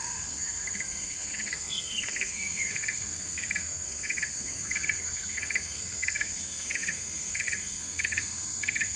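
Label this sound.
insects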